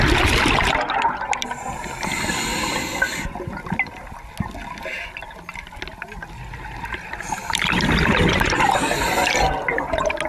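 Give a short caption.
Underwater, a scuba diver breathing through a regulator.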